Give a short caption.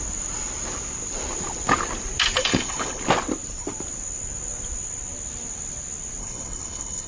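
Steady high-pitched trill of insects, cricket-like, going on without a break.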